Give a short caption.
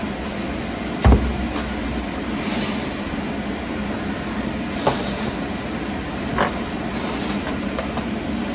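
Workbench handling sounds.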